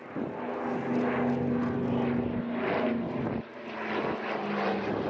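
Douglas DC-3 with its twin radial piston engines and propellers running steadily as it flies past, a deep, even engine drone. The sound dips sharply about two-thirds of the way through, then carries on a little quieter.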